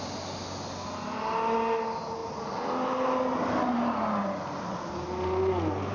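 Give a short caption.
Porsche 911 GT3 RS's naturally aspirated flat-six engine pulling away and accelerating. Its pitch climbs and drops several times as it revs through the gears, over a steady low traffic hum.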